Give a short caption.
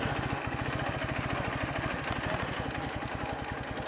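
Ural motorcycle's air-cooled flat-twin engine running steadily at low revs, with an even low pulsing beat.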